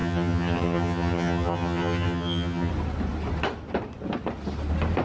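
Open-sided safari truck running with a steady low engine hum and road noise. From about three and a half seconds in, a run of sharp knocks comes roughly three times a second as the wheels roll over the planks of a wooden bridge.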